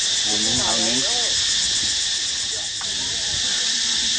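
Steady, high-pitched chorus of tropical insects buzzing with a fast, even pulse, with a person's voice heard briefly about a second in.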